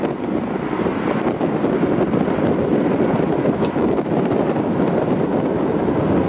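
Wind buffeting the microphone over a steady, distant rumble of a train passing along the far bank of the river.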